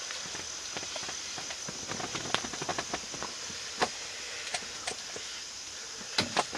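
A steady high-pitched insect chorus, with scattered sharp clicks and crackles through it: a run of them between about a half and three seconds in, and the two loudest snaps about six seconds in.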